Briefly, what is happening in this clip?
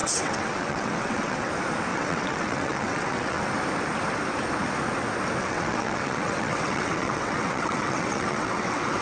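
Rushing mountain river running fast over rocks, a steady rush of water. A few small knocks sound over it.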